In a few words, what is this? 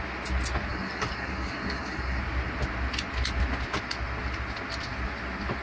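metal parts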